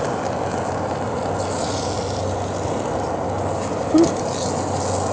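Steaks searing on a grill grate over flaring charcoal flames: a steady hiss and sizzle, with one short blip about three and a half seconds in.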